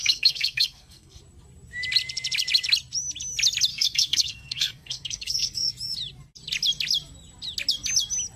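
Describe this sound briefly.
Bar-winged prinia (ciblek) singing in repeated bouts of rapid, high chirping trills with short gaps between. Three longer runs of fast notes each open on a held lower note.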